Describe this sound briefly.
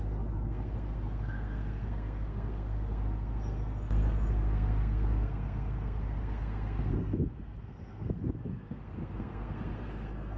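Steady rumble and hiss of an Airbus A330 airliner's jet engines on final approach with its landing gear down.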